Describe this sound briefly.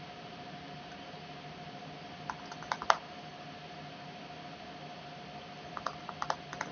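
A small paintbrush tapping dots of paint onto a stretched canvas.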